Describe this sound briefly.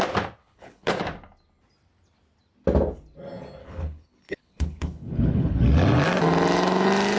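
Objects knocked and set down on a wooden workbench: a hollow plastic tub and a wooden block clattering, in several separate knocks.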